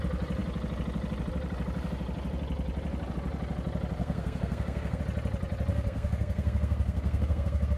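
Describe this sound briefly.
KVN Yak 500 quad's engine idling steadily.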